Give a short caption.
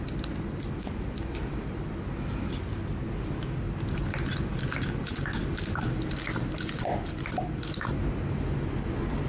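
Thick hot sauce squeezed from a plastic squeeze bottle into a plastic tub.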